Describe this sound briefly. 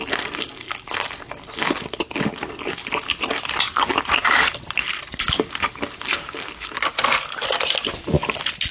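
Close-miked chewing of steamed clam and shellfish meat, with frequent sharp clicks from metal tongs and shells being handled.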